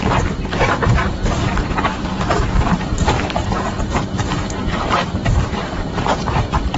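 Gloved hand tossing sliced eggplant in thick batter in a stainless steel bowl: irregular wet squelches and slaps, several a second.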